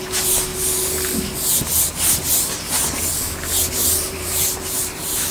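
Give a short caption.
Handheld eraser wiping a whiteboard in repeated dry rubbing strokes, a rapid series of swishes.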